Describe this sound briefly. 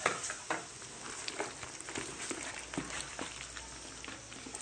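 Hands rubbing spice paste into a whole chicken in a plastic basin.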